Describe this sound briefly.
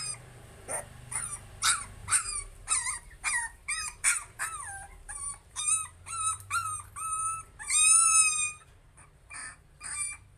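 A young puppy crying.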